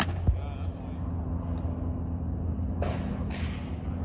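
A baseball pitch being delivered and met: a single sharp crack shortly after the start, then a dull thud, over a steady low hum.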